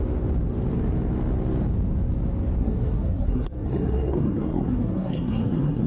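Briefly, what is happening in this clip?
Sport motorcycle's engine running at a steady cruising speed, with wind rushing over the microphone.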